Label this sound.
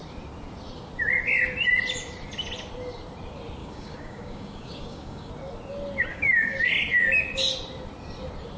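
bird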